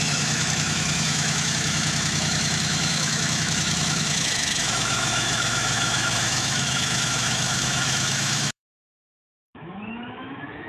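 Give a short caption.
A Leopard 2 tank's V12 diesel engine running steadily.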